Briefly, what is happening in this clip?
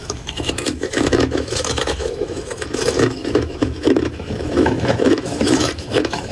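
Hard ice being bitten and chewed.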